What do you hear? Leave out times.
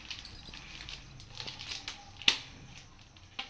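Thin plastic pouch crinkling and rustling in the hands as a rubber band is wound round its twisted top, with a few sharp clicks.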